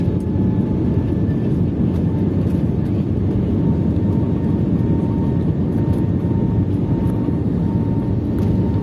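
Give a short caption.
Jet airliner heard from inside the cabin on its takeoff roll: a steady deep engine roar and runway rumble.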